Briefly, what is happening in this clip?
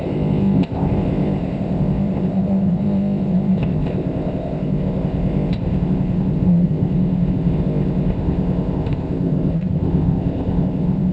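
Race car's engine heard from inside the cabin at racing speed.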